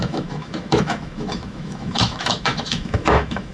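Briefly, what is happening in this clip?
Scattered light clicks and taps of hands handling the plastic parts of an opened-up hot glue gun.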